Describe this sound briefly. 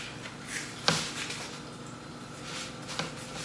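A wooden rolling pin knocking and clacking on a wooden board as chapati dough is rolled out.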